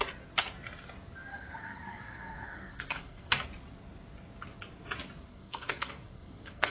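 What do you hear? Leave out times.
Keystrokes on a computer keyboard: scattered single taps and short quick runs of clicks, with pauses between.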